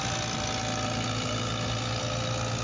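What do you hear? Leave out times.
Kobelco hydraulic crawler excavator's diesel engine running steadily as the machine works itself out of deep mud, with several sharp knocks and clanks from the arm, bucket and tracks.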